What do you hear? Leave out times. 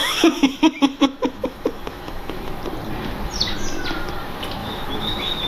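A woman crying out while lying on the floor, beginning with a run of short, rapid sobs.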